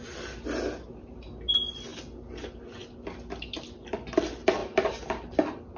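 Spicy noodles being eaten with metal forks from plastic containers. Two short breathy slurps near the start, then a run of sharp clicks and taps of the forks against the plastic.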